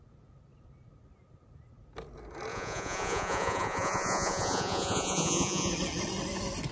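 Electric KTM Freeride dirt bike pulling away from a standstill in ride mode 1: the motor's whine starts suddenly about two seconds in, along with tyre noise on sand, and falls in pitch as the bike moves off.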